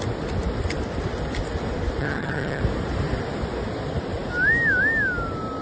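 Steady rush of surf breaking on a beach, with wind on the microphone. Near the end comes a short whistle that warbles twice and then glides down in pitch.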